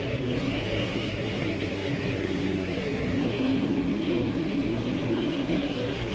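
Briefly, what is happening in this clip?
Dual-sport motorcycle engine running under way at a steady road speed, its pitch shifting in steps several times, with wind noise over the microphone.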